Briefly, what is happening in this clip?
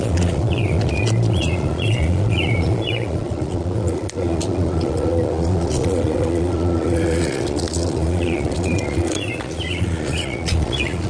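Outdoor ambience.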